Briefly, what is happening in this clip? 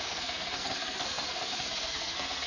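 Homemade circular saw bench driven by a single-cylinder stationary diesel engine, running steadily while its blade rips coconut-palm timber into planks.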